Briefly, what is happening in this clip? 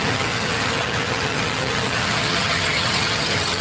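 Old tractor engine running steadily while pulling a mower deck through tall grass.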